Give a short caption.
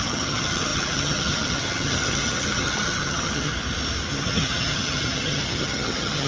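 Steady engine drone with a faint high whine over it, and irregular low buffeting.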